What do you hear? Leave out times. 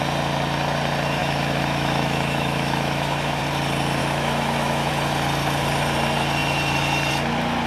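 Portable band sawmill's gas engine running steadily.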